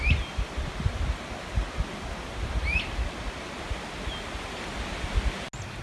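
A small bird chirping twice, short rising notes about two and a half seconds apart, with a fainter third note later, over a faint outdoor hiss and low rumbling bumps.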